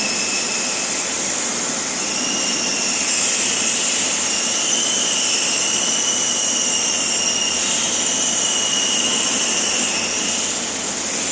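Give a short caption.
Gas hissing steadily from a long-nozzle butane utility lighter held burning, with a faint wavering whistle that comes and goes.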